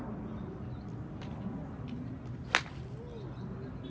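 A golf club striking a ball on a full swing: a single sharp, very short crack about three quarters of the way in, over a steady low background.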